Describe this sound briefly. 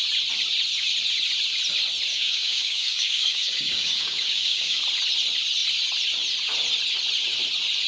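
A large flock of two-week-old improved Kienyeji chicks peeping all at once, a steady dense chorus of high cheeps.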